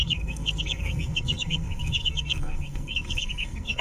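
A brood of young chicks peeping, many short high calls in quick succession, with a steady low rumble underneath.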